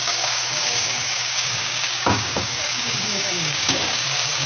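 Chopped lechon (roast pork) sizzling as it fries in a wok, a steady hiss with a few sharp clicks, the loudest about two seconds in.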